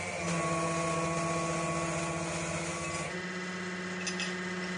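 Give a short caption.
Electric-hydraulic shop press: its pump motor hums steadily, changing note several times as the valve lever is worked.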